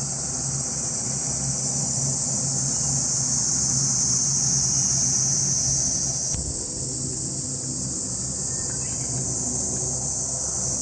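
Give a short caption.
A steady chorus of cicadas fills the high end throughout.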